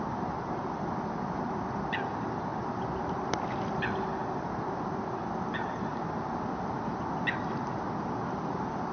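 Eurasian coot calling: four short, sharp calls, each falling in pitch, spaced about one and a half to two seconds apart. They sit over a steady low background rush, with a single sharp click about three and a half seconds in.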